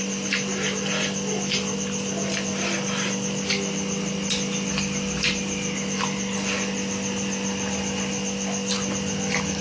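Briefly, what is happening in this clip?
Steady electrical mains hum, with scattered faint clicks and smacks of someone eating rice by hand from a steel plate.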